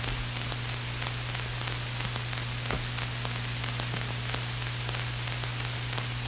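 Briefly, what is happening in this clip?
Steady low hum with even hiss and a few faint clicks, the background noise of an old film soundtrack.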